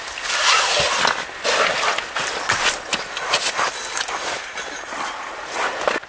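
Irregular rustling and scuffing of clothing against the shelter's tarp and debris as a person crawls into a low log shelter, with a few small sharp knocks and clicks.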